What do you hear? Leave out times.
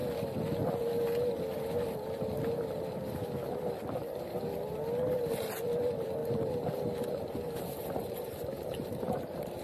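Onewheel's electric hub motor whining while riding, its pitch wavering up and down with speed, over a steady rumble from the tyre on a rough dirt trail.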